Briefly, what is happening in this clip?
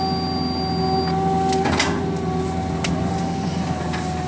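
Komatsu PC200 hydraulic excavator running steadily, heard from inside the cab: a constant engine hum with a steady hydraulic whine that dips briefly in pitch a few times as the arm and bucket work, and several short sharp clunks scattered through.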